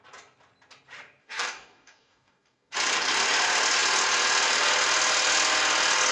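A few light knocks and clinks, then a handheld power tool starts a little over two and a half seconds in and runs steadily for about five seconds while bolting together the steel sections of a hay ring.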